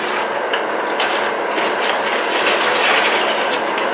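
Crunchy spicy chips and Cheetos being chewed, with hands picking through a heap of chips: a dense, steady crackle of many small crunches.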